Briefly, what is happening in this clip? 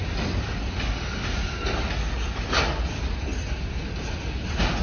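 A train running past: a steady low rumble.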